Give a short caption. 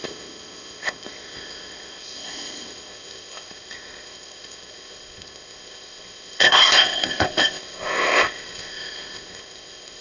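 Metal palette knife spreading whipped cream over a cake, soft and faint.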